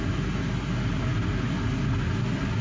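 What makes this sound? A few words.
car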